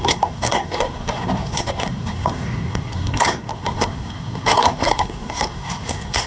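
A 50mm Summicron-R lens being twisted onto the Leica R6.2's metal bayonet mount: a series of sharp little clicks and taps as it is seated and turned, the loudest about halfway through.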